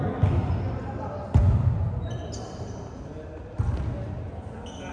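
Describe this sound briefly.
Volleyballs being hit and bouncing on a gym floor.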